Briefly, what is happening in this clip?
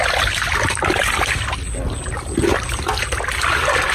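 Irregular splashing and sloshing of shallow muddy water as rubber boots wade through it and hands dig in the mud, with a few sharper splashes.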